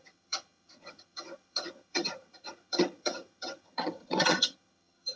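Screwdriver turning a screw inside a microwave oven's metal chassis to free the high-voltage capacitor's bracket: irregular light clicks, a few a second, with a louder scrape about four and a half seconds in.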